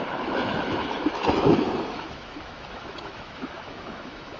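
Water sloshing and splashing as dogs wade and swim, busiest in the first two seconds, then quieter.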